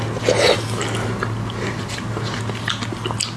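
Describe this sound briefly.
Close-up eating of large red shrimp: wet mouth smacks and chewing, mixed with sharp clicks and crackles of shell as a prawn is peeled by gloved hands. A steady low hum runs underneath.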